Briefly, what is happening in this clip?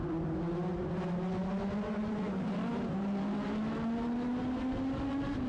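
Onboard sound of a Legend race car's Yamaha motorcycle engine running hard and very loud.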